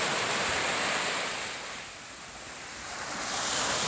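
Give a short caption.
Small waves breaking and washing up a sandy beach.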